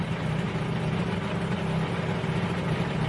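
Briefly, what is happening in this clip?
Engine of a home-built ultralight helicopter running steadily at idle during a ground run-up.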